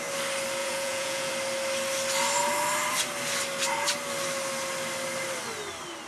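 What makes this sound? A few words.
vacuum cleaner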